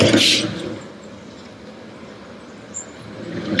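A kitchen drawer sliding shut with a short clatter right at the start, then quiet room tone; near the end another drawer is pulled open.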